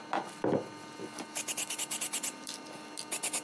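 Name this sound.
spray can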